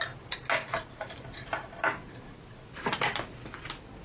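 Measuring cups, metal measuring spoons and small bottles being handled and set down on a glass desk top: a handful of separate sharp clicks and clinks.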